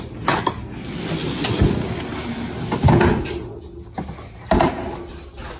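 A fridge tilt-slide being tilted back up and pushed home on its metal runners: a rolling rush of slide noise with a few clicks, then two loud metallic clunks, about three seconds in and just under five seconds in.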